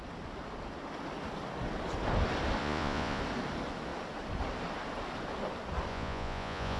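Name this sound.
ocean waves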